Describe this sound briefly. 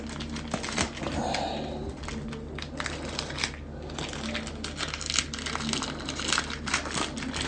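Plastic-foil wrapper of a Panini Prizm baseball card pack being torn open and crinkled in the hands: an irregular run of crackles and rustles.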